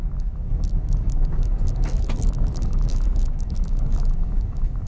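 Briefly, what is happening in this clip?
Car driving along an unpaved dirt track, heard from inside the cabin: a steady low engine and road rumble with frequent short knocks and rattles from the uneven surface.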